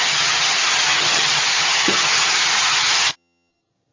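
Baking soda and vinegar fizzing in a sink drain: a steady hiss of foam bubbling, which cuts off suddenly near the end.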